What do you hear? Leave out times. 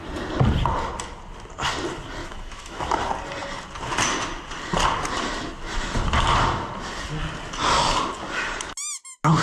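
Footsteps and handling noise in a small, bare room: irregular scuffs, squeaks and knocks as a player moves through a derelict building.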